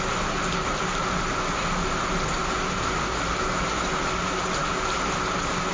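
Heavy rain falling steadily: an even hiss with a few faint ticks of drops.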